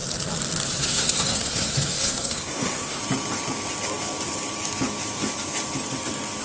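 Scrambled eggs frying quietly in oil in a nonstick pan: a steady soft sizzle, with faint light scrapes as a silicone spatula stirs and turns the curds.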